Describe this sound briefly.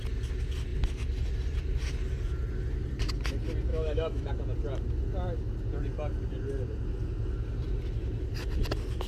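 A steady low mechanical rumble with a constant faint hum, like an engine running, broken by a few faint clicks.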